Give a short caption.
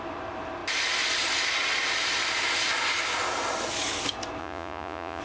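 Airbrush spraying paint onto a wooden crankbait.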